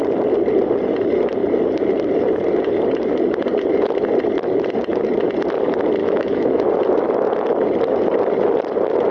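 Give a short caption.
Bicycle riding on an asphalt road, heard from the bike's own camera: a steady rushing, rolling noise with faint rapid ticks and rattles.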